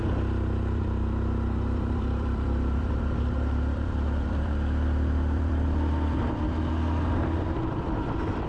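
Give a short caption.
A vehicle engine running steadily while on the move, its hum swelling and easing a few times, with wind noise on the microphone.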